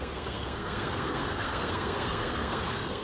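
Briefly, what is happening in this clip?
Maligne River rushing through the narrow limestone gorge below.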